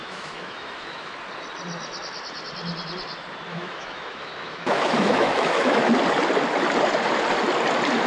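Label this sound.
river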